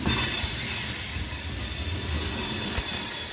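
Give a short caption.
Freight train tank cars rolling past at close range: a steady high-pitched squeal from the steel wheels over a low rumble of wheels on rail, going on without a break.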